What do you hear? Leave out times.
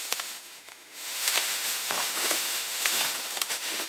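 Footsteps on dry leaf litter with twigs snapping underfoot, and a long cut pole or sapling dragged through the undergrowth, scraping and rustling the leaves in uneven bursts.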